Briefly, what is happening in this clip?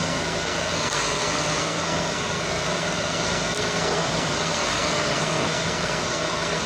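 Diesel engine of a crawler-mounted rotary auger piling rig running steadily, with a few light clicks scattered through.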